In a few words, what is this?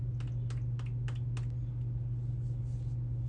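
container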